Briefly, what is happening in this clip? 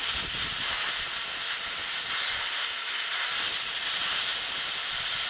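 Oxy-fuel torch flame hissing steadily while it heats a bundle of steel rods, with a few faint clicks.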